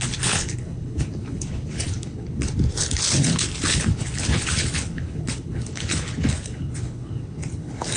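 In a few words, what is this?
rustling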